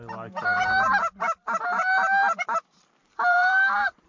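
Canada goose call blown by a hunter at close range to an approaching flock: quick clucks at the start, then three long held honks, the last ending about four seconds in.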